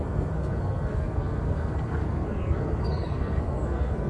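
Scattered bird calls, short chirps and gliding whistles, over a steady low rumble.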